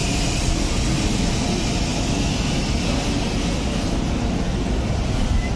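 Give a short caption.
Steady background noise: an even low rumble with hiss, with no distinct events.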